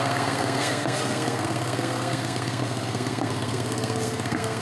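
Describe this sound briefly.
Several two-stroke racing kart engines revving hard, their pitch repeatedly dropping and climbing as the karts lift off and accelerate through the corners.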